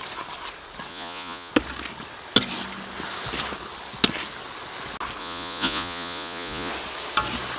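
Chicken and curry paste stir-frying in a large steel wok, with a steady sizzle. The metal spatula scrapes and clinks sharply against the wok now and then as the mixture is turned, frying the paste until fragrant.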